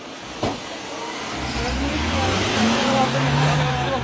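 A van's engine revving up as it pulls away, a low running sound that builds from about one and a half seconds in and climbs gently in pitch. A single sharp knock comes about half a second in.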